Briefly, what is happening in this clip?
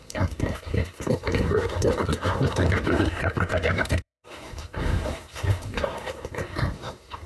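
Pigs grunting in a pen, a nursing sow and her piglets, among many short clicks and knocks.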